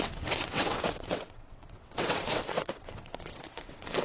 Soundscapes > Nature
Footsteps recorded on pebbles at Ushant, recorded with a Zoom H4N Pro